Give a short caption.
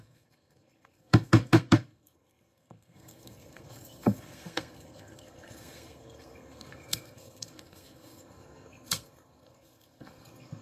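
Small hammer tapping wire staples into a plywood wall to fix a lamp socket's cord: quick runs of three or four blows, a few single taps.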